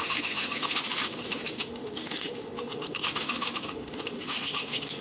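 Dry onion soup mix shaken from a paper packet into a glass bowl: a soft scratchy patter of grains with the paper rustling, and one sharp click near the end.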